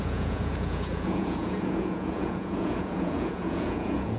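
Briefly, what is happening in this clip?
A tour riverboat's inboard engine running steadily with a low rumble.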